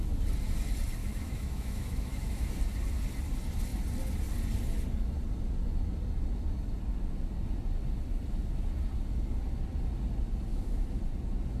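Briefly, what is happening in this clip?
Steady low rumble of a car's engine and tyres on a wet road, heard from inside the cabin.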